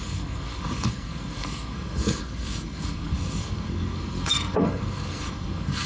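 Hand sweeping crumbs across a wooden tabletop, with a few light taps and one sharper knock about three-quarters of the way through, over a steady low hum.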